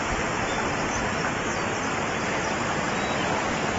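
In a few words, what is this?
outdoor ambience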